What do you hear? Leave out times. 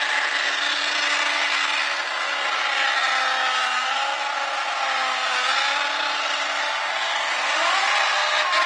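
Two drag-racing cars, a rotary-engined Toyota Starlet and a piston-engined rival, revving hard at the starting line with the pitch rising and falling.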